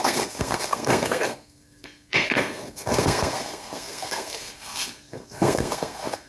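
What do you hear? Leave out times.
Parcel packaging being torn open and crinkled by hand.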